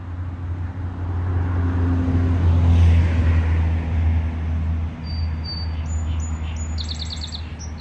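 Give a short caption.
A motor vehicle driving past.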